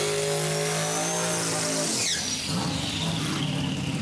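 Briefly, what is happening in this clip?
Chevrolet Corvette V8 engines revving at the line and launching in drag runs, the engine pitch climbing in steps through the gears as each car pulls away. The sound changes abruptly several times between runs.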